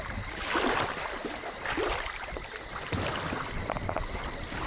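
Kayak paddle strokes swishing through lake water, with a few sharp knocks about four seconds in.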